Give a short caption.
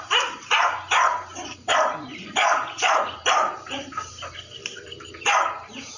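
Farmyard animals calling.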